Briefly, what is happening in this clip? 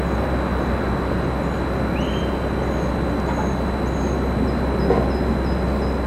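Low steady background noise with a thin, steady high tone, and a few faint, short high chirps from small birds.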